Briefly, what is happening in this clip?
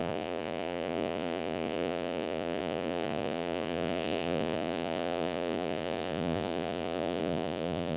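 Steady rush of a fast river current pouring over rocks in whitewater.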